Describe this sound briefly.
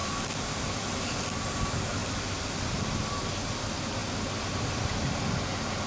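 A 2009 Chevrolet Silverado's 5.3-litre V8 running steadily at idle.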